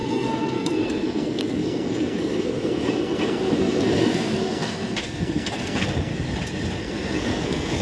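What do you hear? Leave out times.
Indian Railways goods train of open wagons running past close by: a steady rumble with wheels clattering over the rail joints.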